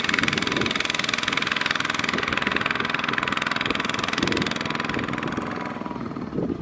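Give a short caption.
Kubota ZT155 power tiller's single-cylinder diesel engine chugging steadily while it pulls a loaded trailer through mud.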